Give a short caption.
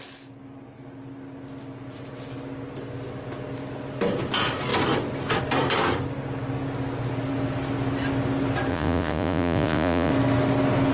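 Coins clinking and rattling as they are handled during a collection from a soda vending machine's coin box, over a steady low hum.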